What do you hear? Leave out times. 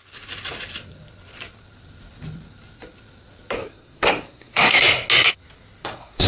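Onion being rubbed on a steel hand grater.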